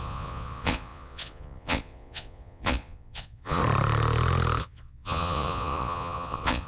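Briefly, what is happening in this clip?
A man snoring in his sleep.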